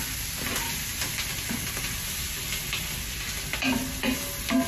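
Flour-coated beef cubes sizzling as they fry in a spice and onion paste, stirred with a wooden spoon, with a few short knocks of the spoon against the pot near the end.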